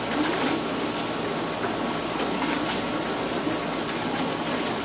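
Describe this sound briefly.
Air-lift pump running: compressed air churning water and pea gravel up the discharge, with a few faint ticks, under a steady high-pitched hiss with a fast flutter.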